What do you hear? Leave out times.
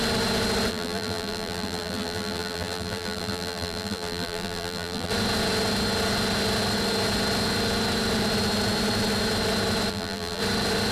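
DJI F450 quadcopter's four DJI E300 920kV brushless motors and 9.4-inch propellers whining steadily in flight, heard close up from a camera mounted on the frame.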